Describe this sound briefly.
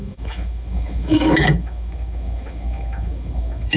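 A brief rustle.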